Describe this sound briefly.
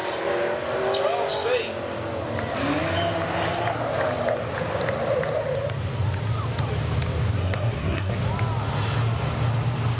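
Speedway saloon car engines racing on a dirt oval, the pitch rising and falling as the cars rev through the corners.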